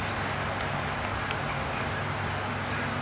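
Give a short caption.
A steady low mechanical hum with a hiss over it, even throughout.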